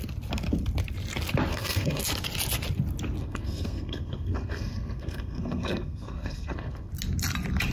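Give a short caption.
A person biting into and chewing a chicken onigiri, a rice ball wrapped in nori. It is faint throughout.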